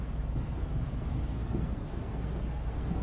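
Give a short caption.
Steady wind rushing over the microphone on top of the low, even drone of a whale-watching boat's engines while the boat is underway.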